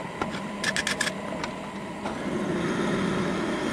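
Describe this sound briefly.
Bench drill press running and drilling pilot holes, its motor running with a steady hum.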